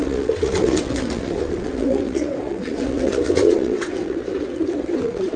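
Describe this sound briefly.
A loft full of Bowden tippler pigeons cooing, many overlapping low coos without a break, with a few brief sharp sounds among them.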